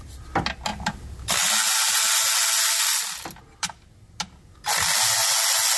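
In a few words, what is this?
electric ratchet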